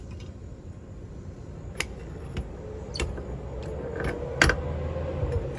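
Metal clinks and knocks as a metal sand-casting flask and its clamps are handled on a concrete bench: a handful of sharp, separate clicks with the loudest about four and a half seconds in, then a short rattle.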